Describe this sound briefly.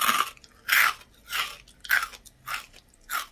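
Crisp fried shrimp-head snack being chewed.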